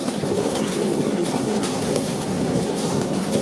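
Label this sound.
water splashing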